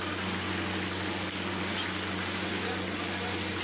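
Chicken pieces deep-frying in bubbling hot oil in a pan: a steady sizzle with a few scattered pops, over a steady low hum.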